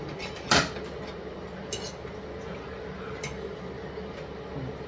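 Cutlery striking ceramic plates while eating: one sharp clink a little under half a second in, then a few faint taps, over a faint steady hum.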